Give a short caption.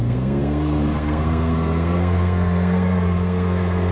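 Side-by-side off-road vehicle engine running steadily.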